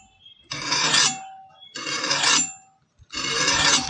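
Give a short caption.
Flat hand file rasping along the edge of a steel axe head clamped in a bench vise, sharpening the edge.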